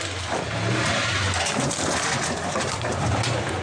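Plastic bottles, bags and sacks of collected scrap rustling and clattering as they are rummaged through and sorted by hand, with scattered sharp clicks, over a low steady hum.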